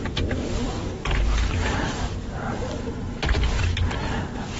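A few scattered computer keyboard keystrokes: some faint taps at first, a louder keystroke with a dull thump about a second in, and two more taps about three and a half seconds in.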